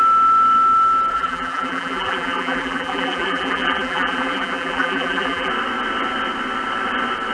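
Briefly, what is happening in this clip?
Radio receiver audio: a steady hiss of band noise with a thin, steady whistle.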